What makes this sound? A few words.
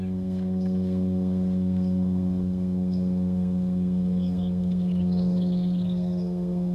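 birds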